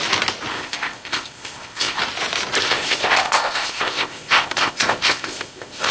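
Sheet of newsprint rustling and crinkling as it is unfolded, laid flat on the water of a marbling tray and pressed down by hand, skimming leftover paint off the bath between prints. Irregular crackles throughout, with a louder rustle right at the start and another near the end.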